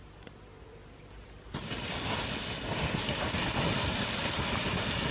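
Water poured onto a campfire's hot embers and stones, hissing and sizzling with steam and small pops; it starts suddenly about two seconds in, after faint quiet outdoor background.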